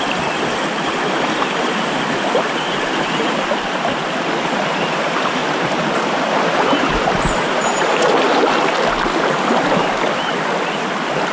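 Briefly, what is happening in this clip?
River water rushing steadily over a shallow stony bed, with a few short high chirps scattered through it.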